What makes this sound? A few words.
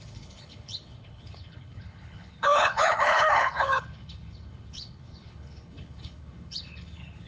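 rooster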